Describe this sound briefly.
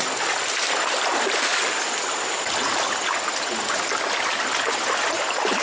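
Shallow stream water sloshing and splashing as people wade and drag a fishing net through it by hand.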